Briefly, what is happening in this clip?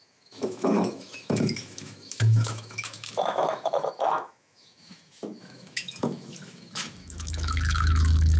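Scattered clinks and knocks of glassware being handled and set down, with liquid poured into a glass.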